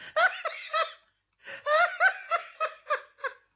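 A person laughing heartily in quick repeated bursts, in two fits with a short break about a second in.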